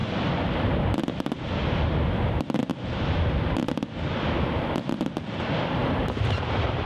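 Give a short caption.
Daytime aerial fireworks barrage: a dense, continuous run of shell bursts and crackling reports overhead, with no pause and sharper single bangs standing out here and there.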